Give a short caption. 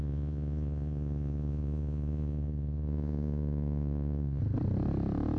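Dirt bike engine running at low speed, heard close up from the rider's seat.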